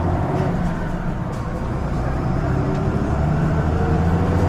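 Mitsubishi Fuso Aero Midi (TKG-MK27FH) city bus's diesel engine heard from inside the passenger cabin, pulling away from a stop. Its note climbs in the second half as the bus gathers speed.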